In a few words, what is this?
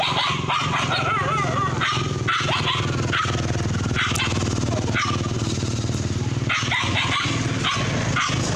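dog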